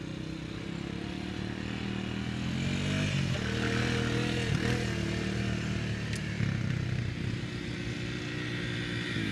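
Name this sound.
small engine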